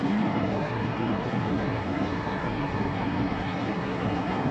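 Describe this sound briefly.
1994 Subaru Legacy Touring Wagon, with its turbocharged EJ22T flat-four, driving around the parking lot, engine and tyre noise mixed with wind buffeting the microphone.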